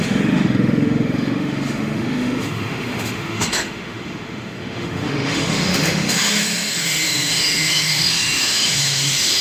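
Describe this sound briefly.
An angle grinder grinding the edge of a steel plate.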